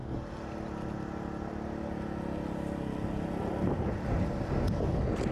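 An engine running steadily, turning rougher and noisier about three and a half seconds in.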